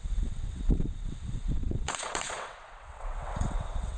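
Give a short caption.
Glock 22 pistol fitted with a 9mm conversion barrel fired in two double taps.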